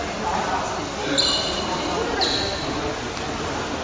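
Indistinct murmur of several voices in a large, echoing lobby. Two short, high-pitched squeaks stand out about a second apart, a little after the first second, the second one sliding slightly downward.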